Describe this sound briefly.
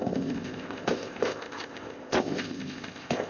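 AR-15 pistol firing steel-cased ammunition semi-automatically: one shot.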